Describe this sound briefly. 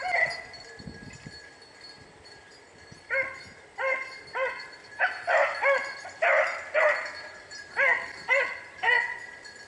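Rabbit-hunting hounds baying in repeated short barks.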